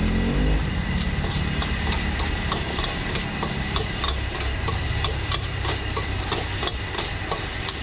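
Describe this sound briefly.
Spatula rapidly scraping and clinking against a wok as fried rice is stir-fried, with steady sizzling and the low rush of the gas burner underneath.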